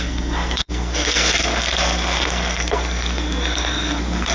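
Close-miked eating sounds: a few sharp wet mouth clicks, and bites and chewing of a grilled tortilla wrap with crunchy corn shells inside, with the foil and paper wrapper crinkling. A low steady hum lies under it.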